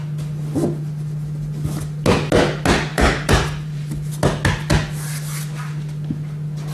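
Hands slapping a curved KERDI-BOARD foam panel down into wet thin-set mortar to bed it: five quick smacks, a short pause, then three more.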